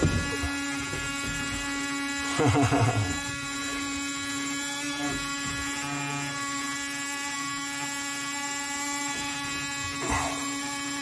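Steady electric buzz from a plumber's line-tracing buzzer, carried along the copper hot-water pipe to locate the leaking line. A few brief louder noises break in, about two and a half seconds in and near the end.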